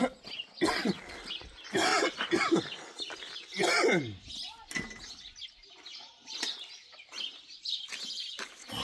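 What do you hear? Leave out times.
Small birds chirping continuously.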